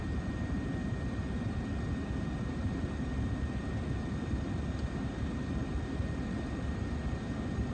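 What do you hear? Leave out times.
Steady, loud drone of an aircraft's engine and rushing air in flight, with a thin high whine running through it.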